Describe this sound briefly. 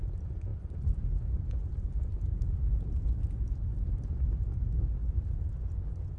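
Steady, loud low rumble with scattered sharp crackles and clicks over it.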